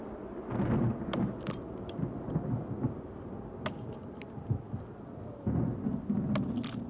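Low rumbling noise that swells twice, about a second in and again near the end, with a few sharp crackles between, like distant thunder.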